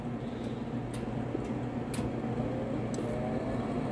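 Furnace combustion blower (draft inducer) motor spinning up, a faint whine rising slowly in pitch toward the end over a steady low hum, with a few light clicks.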